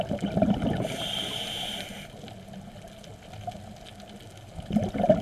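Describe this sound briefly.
Scuba regulator breathing heard through the camera housing.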